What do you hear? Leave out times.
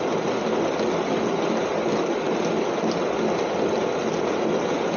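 Steady rain falling on a corrugated metal roof: an even hiss of drops with occasional sharper ticks.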